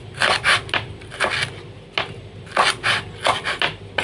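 Kitchen knife chopping chilies on a cutting board: about a dozen sharp, irregularly spaced cuts.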